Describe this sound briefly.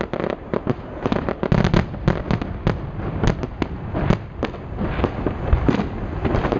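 A fireworks display going off in a dense barrage: rapid, overlapping bangs and crackling bursts with hardly a gap.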